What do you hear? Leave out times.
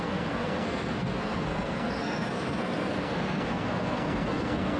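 500 series Shinkansen train moving along the platform as it gets under way, with a steady loud rush of running noise.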